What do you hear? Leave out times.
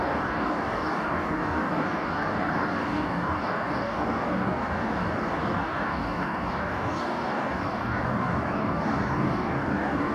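Steady outdoor background rumble with a few faint, short, high bird chirps scattered through it.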